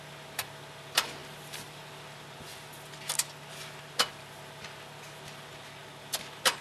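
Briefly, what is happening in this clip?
BMW E39 M5 six-speed manual gear lever, fitted with an E60 short shift lever and weighted knob, being moved through the gates by hand.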